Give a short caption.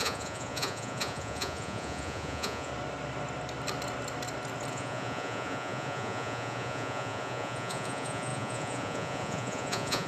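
Vertical milling machine running with a steady whine while its cutter cuts a keyway into the hard metal of an impeller's bore, with scattered sharp clicks of the tool biting.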